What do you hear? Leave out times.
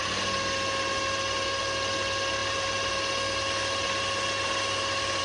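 Mini lathe running under a home-made power feed, a small electric motor turning the leadscrew so the carriage traverses: a steady motor hum and whine.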